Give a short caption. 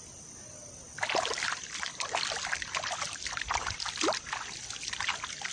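Hands splashing and scooping in shallow river water at the bank, with trickling and dripping.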